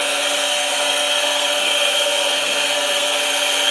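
Sanyo jet water pump's electric motor running steadily under a test run, a continuous hum with a steady high whine, while its resealed pressure switch is checked for leaks.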